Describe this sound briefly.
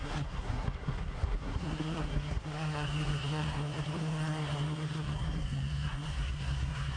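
RC drone's electric motors and propellers whining and humming, heard from on board the craft.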